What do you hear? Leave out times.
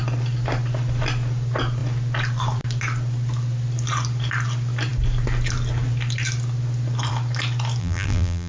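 Close-up chewing and biting of sauce-glazed boneless fried chicken, with many small crackles and wet crunches, over a steady low hum.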